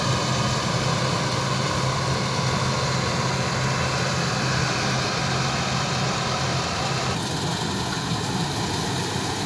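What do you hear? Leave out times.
New Holland 8070 combine harvester running steadily while it harvests: a loud, even drone of its diesel engine and threshing machinery.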